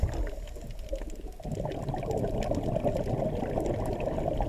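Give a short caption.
Water gurgling and bubbling, muffled as heard through a GoPro's waterproof housing underwater.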